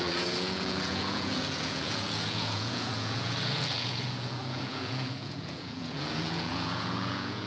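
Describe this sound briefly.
Engines of several demolition-derby cars revving and running at once, their pitch rising and falling as they accelerate and slow.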